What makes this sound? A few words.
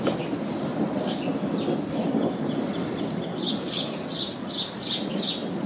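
thunder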